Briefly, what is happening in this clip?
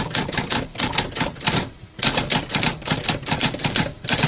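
Manual typewriter typing.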